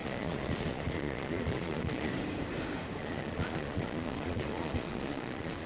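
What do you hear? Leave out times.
Passenger train coaches rolling slowly past, a steady rumble with the wheels clacking over rail joints.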